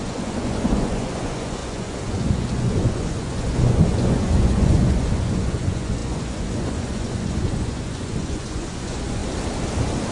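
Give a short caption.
Thunderstorm: steady rain with gusting wind and low rolling rumbles of thunder that swell up several times.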